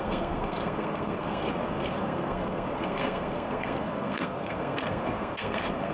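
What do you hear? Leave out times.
A man chewing a mouthful of food close to the microphone: quiet chewing with scattered short clicks and smacks.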